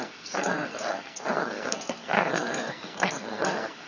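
Small Yorkshire terrier growling in a string of short, rough bursts as a hand plays with it.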